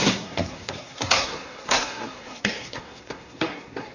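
Footsteps on a concrete floor, evenly spaced sharp knocks at about one and a half steps a second, opening with a louder thump.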